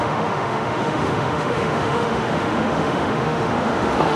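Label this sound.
traffic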